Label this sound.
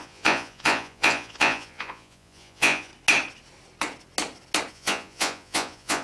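hammer on anvil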